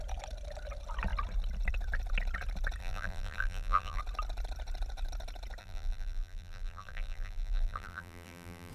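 Water rushing and gurgling around a submerged camera moving through the water with a retrieved weedless chatterbait: a low rumble with scattered bubbly pops, which drops away near the end.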